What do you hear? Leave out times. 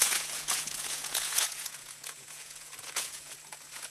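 Dry maize stalks and husks rustling and crackling in irregular bursts as ears of corn are picked by hand. A faint steady low hum runs underneath.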